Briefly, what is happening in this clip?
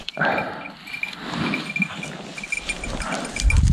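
An English setter bird dog moving about close by.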